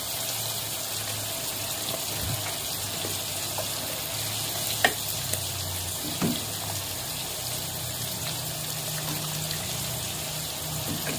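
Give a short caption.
A metal ladle scooping soup from an aluminium pot and pouring it into a bowl: liquid splashing, with scattered sharp clinks of the ladle against the pot and bowl, over a steady hiss.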